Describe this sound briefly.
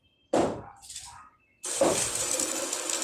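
Electric arc welding on steel pipe.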